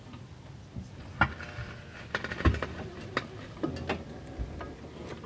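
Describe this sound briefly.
Arcan floor jack being worked under a car: scattered metallic clicks and knocks as the car is let down onto wooden blocks.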